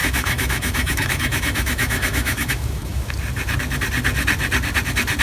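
Coloured pencil scribbling on textured mixed media paper in rapid, even back-and-forth strokes, faint, with a short break about halfway. It is layering pink over white pencil.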